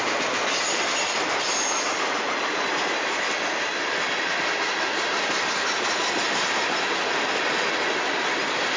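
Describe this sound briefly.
Freight cars of a long Florida East Coast Railway train rolling past: steady noise of steel wheels on the rails, slowly getting a little louder.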